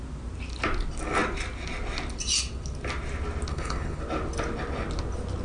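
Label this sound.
cutlery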